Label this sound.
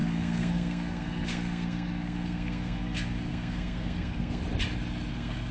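combine harvester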